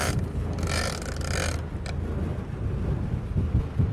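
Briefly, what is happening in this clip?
Sport-fishing boat's engine running steadily at trolling speed, with wind and rushing water from the wake. There are a few indistinct voices, and higher hissing in two stretches.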